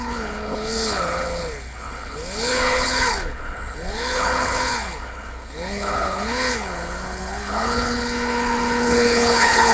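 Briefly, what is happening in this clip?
Small homemade airboat's propeller motor buzzing, its pitch rising and falling again and again as the throttle is opened and closed. It is loudest.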